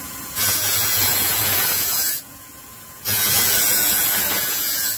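Small DC-motor mini disc sander grinding the end of a steel hex key pressed against its sanding disc: two hissing sanding passes of about two seconds each, with a short pause between them where only the motor's faint running is left.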